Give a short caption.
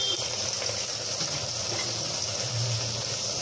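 Sliced onions sizzling and frying in hot mustard oil in a pressure cooker, stirred with a metal slotted spoon.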